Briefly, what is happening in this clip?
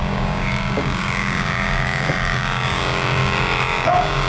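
Cordless dog-grooming clipper with a 30 blade running steadily, a continuous motor buzz as it trims the hair between a dog's paw pads.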